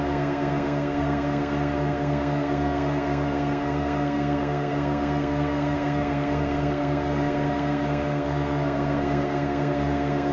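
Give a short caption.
Motorboat engine running hard at a steady high speed, one even pitch with a pulsing low rumble.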